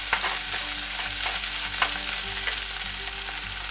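Canned mushrooms, onions and garlic sizzling in a hot nonstick frying pan while a wooden spoon stirs them, scraping and knocking against the pan now and then.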